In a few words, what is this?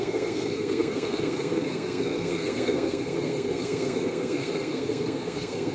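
furnace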